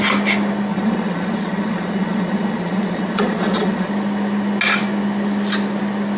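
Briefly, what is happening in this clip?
A knife slicing raw flounder on a cutting board.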